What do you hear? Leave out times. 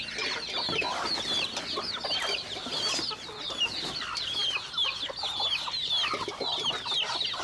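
A flock of chickens calling: a dense, continuous chorus of short high peeps and clucks.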